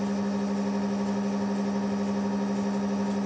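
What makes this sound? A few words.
hum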